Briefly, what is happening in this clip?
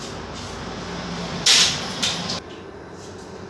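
Bicycle and other metal things being moved about on a concrete floor.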